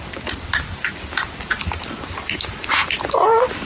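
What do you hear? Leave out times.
Newborn golden retriever puppies nursing.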